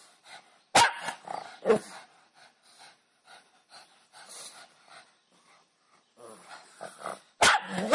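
Dogs play-fighting: two sharp barks about a second and one and a half seconds in, scuffling and low growls in between, then a loud run of barks and yips with a wavering pitch near the end.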